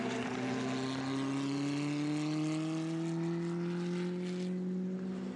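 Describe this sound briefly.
W Series Tatuus F3 race cars with turbocharged four-cylinder engines, accelerating past at full throttle.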